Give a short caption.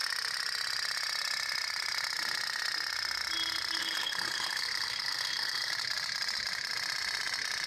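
Tin pop-pop (putt-putt) toy steam boat, heated by a small candle, running with a rapid, steady stream of sharp pops from its tiny steam engine.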